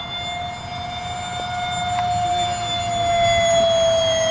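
The 70 mm five-blade electric ducted fan of a Wings Maker J-10B RC jet whines steadily in flight. It grows louder over the later seconds as the jet passes, and its pitch eases down slightly near the end.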